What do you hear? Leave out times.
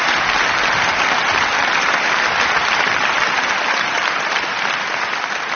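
Concert hall audience applauding steadily.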